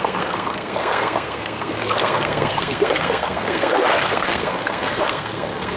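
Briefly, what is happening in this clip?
Shallow water lapping and trickling in a steady wash.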